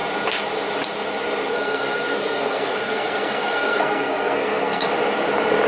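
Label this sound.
TIG welder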